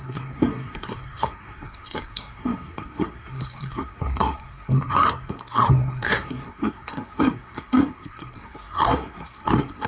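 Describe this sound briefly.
Close-miked biting and chewing of a chunk of wet chalk: irregular crisp crunches and crumbling, with a few louder bites.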